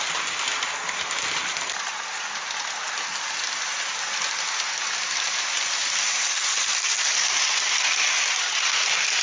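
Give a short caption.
HO scale model passenger train running on the layout track.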